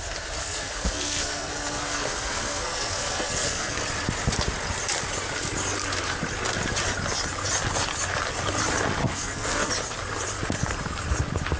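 Nissan Patrol 4WD crawling slowly up a rocky, rutted dirt track: the engine runs low and steady while stones knock and crunch under the tyres now and then.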